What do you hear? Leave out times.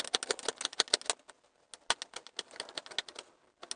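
Knife whittling a wooden blank, played back sped up: a rapid patter of short dry scraping clicks as the blade takes off shavings, in runs with short pauses.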